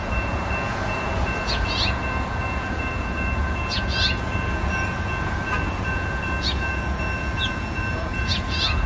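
Railroad grade-crossing warning bells ringing with steady pulsing tones over a low steady rumble, as the crossing gates begin to rise.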